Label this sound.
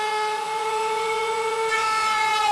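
router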